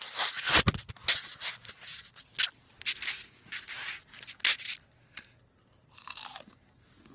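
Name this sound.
chewing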